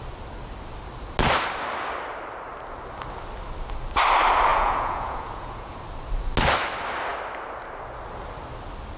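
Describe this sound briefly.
Six revolver shots from a .357 Magnum revolver and a Taurus Judge loaded with triple-aught buckshot, heard from beside the targets 25 yards downrange.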